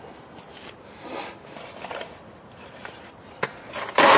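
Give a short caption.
Screwdriver levering and scraping against a car's bent sheet-metal bracket behind the front fender, bending it back toward the fender: a few sharp clicks.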